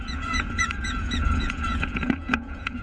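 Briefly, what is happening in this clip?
Ride noise picked up by a bike-mounted camera in a pack of cyclocross racers: a steady low rumble of wind and tyres on the microphone, with frequent knocks and rattles from the bike going over bumps.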